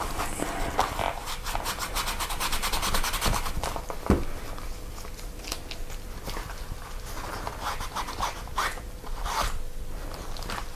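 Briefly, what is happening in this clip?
Acetone-dampened cotton rubbed briskly over a vintage Louis Vuitton wallet's peeling interior lining, dissolving the deteriorated coating.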